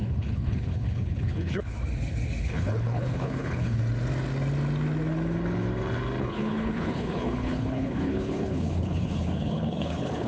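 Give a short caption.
1967 Ford Mustang's 289 V8 running loud and steady at the line.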